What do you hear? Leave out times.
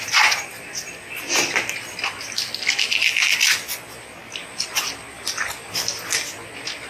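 Watermelon eating: wet, crisp crunches and clicks of biting into and chewing juicy watermelon slices.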